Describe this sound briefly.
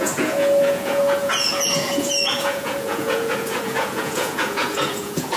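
Dog panting in quick, steadily repeated breaths, the anxious panting of a dog with separation anxiety left alone.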